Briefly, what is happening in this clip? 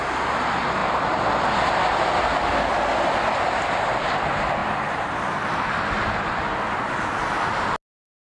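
Scania truck with a curtainside semi-trailer driving past and away over a road bridge.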